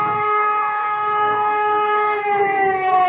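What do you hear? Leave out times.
Civil defense siren on its monthly test.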